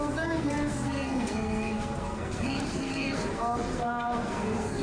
Gosposka ulica, Jurčičeva ulica, Maribor, Slovenia - corners for one minute
one minute for this corner - gosposka ulica and jurčičeva ulica